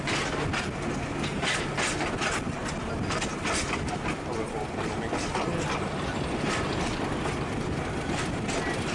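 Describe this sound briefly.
Train running along the track: a steady rumble with repeated clatter of wheels over rail joints.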